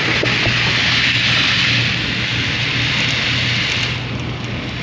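N-gauge model train running on the layout track: a steady hiss with a faint low hum, which drops away suddenly about four seconds in.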